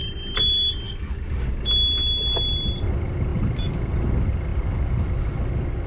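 A Yanmar marine diesel engine being started from its helm key panel. The panel's alarm sounds twice as long high beeps, with a click between them. Under the beeps the engine runs with a steady low sound.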